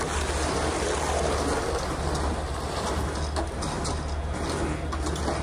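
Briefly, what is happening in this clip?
Heavy truck engines running with a low rumble under a steady wash of noise.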